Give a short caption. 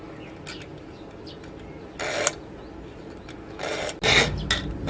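Hand file scraping across a steel knife blank made from plow parts: two single strokes early.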